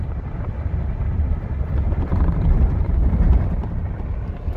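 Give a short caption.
A vehicle driving along a dirt road: a steady low rumble of engine and tyres, with wind buffeting the phone's microphone through an open window.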